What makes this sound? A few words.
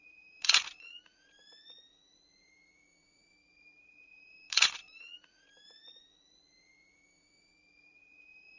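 camera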